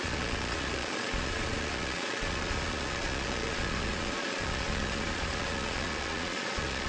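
PFT Ritmo Powercoat spraying machine running under pressure: a steady, loud whooshing machine noise, with a low note underneath that steps up and down in pitch every second or so.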